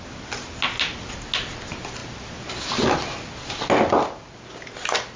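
Paper strips being handled and set down on a cutting mat: a few light taps and a rustle, with a sharper knock just before four seconds in.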